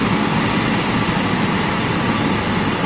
Elephant & Catle, London, UK - Resting Trains
Recorded with a pair of DPA 4060s and a Marantz PMD661 — facing the London Road Tube Depot from a third story window.